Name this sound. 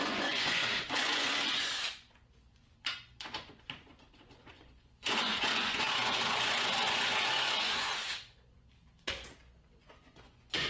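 impact wrench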